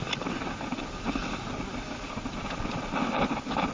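A few light knocks and scrapes as the inflatable kayak and a hand come against a plastic floating dock, over faint water lapping. There is one sharp click near the start and a short cluster of knocks near the end.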